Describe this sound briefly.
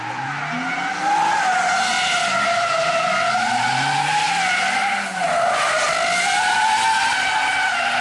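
Cars drifting through a corner on a race track: tyres squealing in long, wavering screeches while the engines rev up and down. Several cars slide past.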